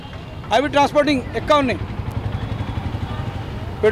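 A motor vehicle engine's low, steady rumble that comes to the fore about halfway through, after a man speaks briefly.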